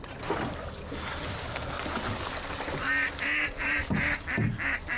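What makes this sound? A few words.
duck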